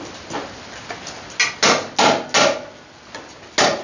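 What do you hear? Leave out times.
Mallet striking the drive shaft's U-joint end at the axle's pinion yoke.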